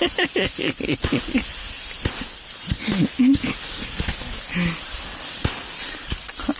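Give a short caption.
Sheaves of harvested rice being beaten by hand to thresh out the grain: dry straw rustling with many quick, sharp knocks and grain scattering.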